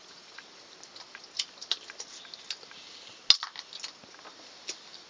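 People eating rice by hand from steel plates: scattered small clicks and scrapes of fingers and metal plates, with one sharper clink about three and a half seconds in.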